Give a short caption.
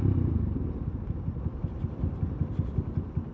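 Motorcycle engine running steadily at cruising speed, with heavy wind rumble on the microphone.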